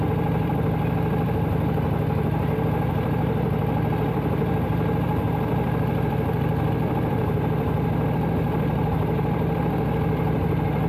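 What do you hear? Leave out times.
1992 Harley-Davidson Heritage Softail Classic's 1340 cc Evolution V-twin running steadily while the bike is ridden at an even pace, with no change in revs.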